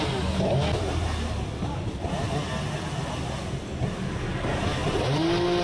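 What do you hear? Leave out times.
Two-stroke chainsaw idling with its throttle blipped, each rev rising and falling in pitch.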